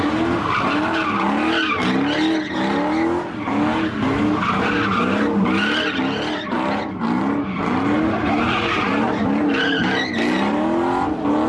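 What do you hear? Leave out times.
Ford Mustang doing donuts.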